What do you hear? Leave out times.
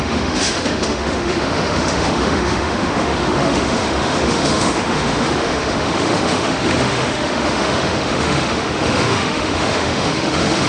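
Long freight train of autorack cars rolling past at speed: a steady rumble of steel wheels on rail, with clacks as the trucks cross the rail joints and brief high-pitched wheel squeals now and then.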